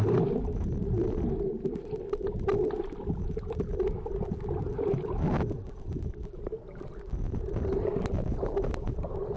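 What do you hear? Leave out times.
Muffled underwater rumble and gurgling of water moving around a submerged camera, with a steady low hum and scattered sharp clicks.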